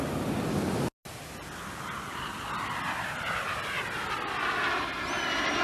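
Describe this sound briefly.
BAE Hawk T1 jets of the Red Arrows flying past low, a loud jet noise that swells as they come over.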